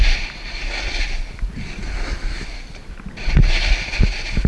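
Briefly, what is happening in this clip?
A snowboard riding over moguls, its base and edges hissing and scraping through chopped-up snow, with wind buffeting the microphone. Several sharp thumps come as the board hits the bumps.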